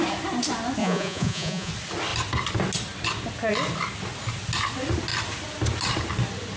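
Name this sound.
forks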